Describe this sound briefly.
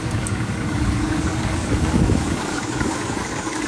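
Tractor engine running steadily while pulling a Krone Swadro twin-rotor rake that is rowing up mown grass.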